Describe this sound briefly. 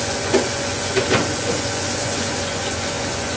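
Commercial kitchen background: a steady machinery hum with scattered sharp clinks and knocks of dishes and pots being handled.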